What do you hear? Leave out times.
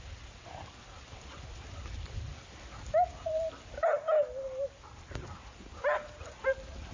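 Dogs yipping and barking in short bursts during play.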